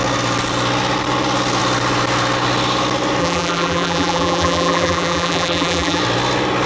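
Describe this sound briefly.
Hindustan 60 tractor's diesel engine running loud and steady at an even speed.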